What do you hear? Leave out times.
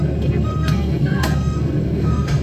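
A heavy vehicle's reversing alarm beeping in a steady on-off rhythm over the continuous rumble of its running engine. Occasional sharp knocks sound through it.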